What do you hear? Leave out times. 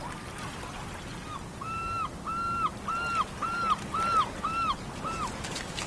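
Cork squeaking against the glass as it is twisted out of the neck of a bottle.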